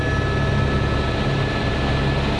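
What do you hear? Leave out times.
Helicopter in flight, heard from inside the cabin: a steady, loud rotor and engine drone with a couple of thin high whining tones over it.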